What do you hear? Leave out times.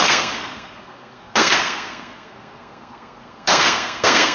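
Pistol shots in an indoor firing range, five in all.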